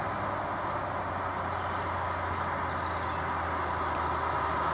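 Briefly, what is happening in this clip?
Mitsubishi Lancer Evolution VIII's turbocharged four-cylinder engine approaching at steady revs: a steady low drone.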